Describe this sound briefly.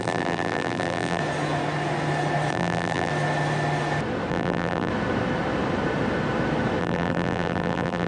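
Steady in-flight cabin noise of a Boeing P-8A Poseidon: an even rush of jet engine and airflow noise with a strong steady low hum.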